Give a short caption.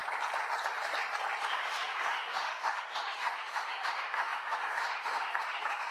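Audience applauding steadily: many hands clapping together in an even, unbroken patter.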